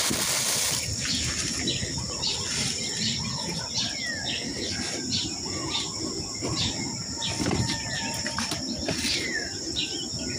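A brief rustle of plastic produce bags, then birds chirping with short calls and little falling whistles over a faint steady high-pitched hum. A single light knock about seven and a half seconds in.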